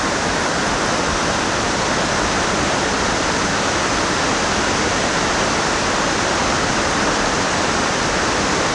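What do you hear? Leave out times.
Steady rush of running water.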